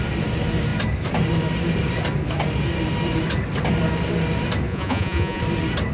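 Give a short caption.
Tongxing TX280TI 18-gauge computerized flat knitting machine making collars.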